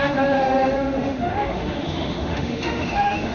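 Women's voices chanting a devotional hymn in unison on held notes. About halfway through the chant fades into mixed talking voices.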